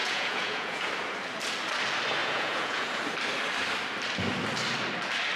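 Ice hockey play: skates scraping on the ice, with sticks and puck clattering in a series of sharp knocks and a dull thud about four and a half seconds in.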